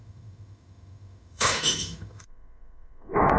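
An airsoft sniper rifle fires once with a sharp snap about a second in. Near the end a BB strikes a small metal target with a louder clang, and a metallic ring lingers after it.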